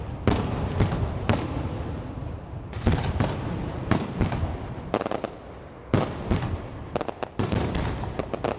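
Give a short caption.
Aerial firework shells bursting in rapid succession.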